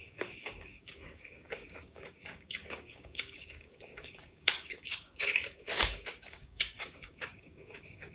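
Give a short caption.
Close-miked mouth sounds of a person chewing bites of a chicken burrito: soft, irregular wet smacks and clicks.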